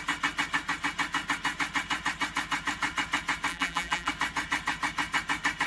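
Two-stroke ATV engine being turned over by its electric starter, cranking in an even rhythm of about seven or eight compression pulses a second without catching.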